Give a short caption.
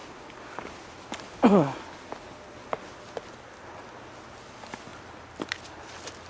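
Footsteps going down rough stone steps: irregular taps and scuffs of shoes on rock.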